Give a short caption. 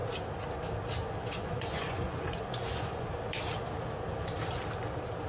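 Wooden spatula stirring and tossing sliced purple cabbage and eggplant in a metal wok: irregular light scrapes and clicks.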